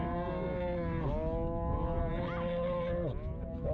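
A calf bawling while held down for castration: three long, loud bawls in a row, the middle one drawn out for about two seconds, the last starting near the end.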